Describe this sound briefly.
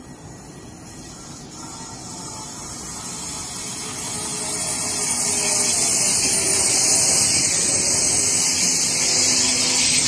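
A train approaching and passing close by on the station tracks.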